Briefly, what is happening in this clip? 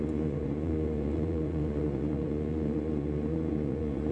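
Boeing 737 jet engines and airflow heard from inside the passenger cabin during the climb after takeoff: a loud, steady drone with a constant low hum and a few held tones.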